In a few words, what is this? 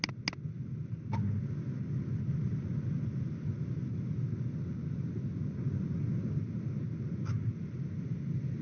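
computer keyboard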